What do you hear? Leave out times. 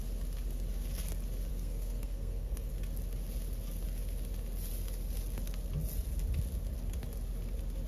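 Chicken drumsticks sizzling on the grate of a charcoal grill over hot coals: a steady sizzle with scattered small crackles and pops.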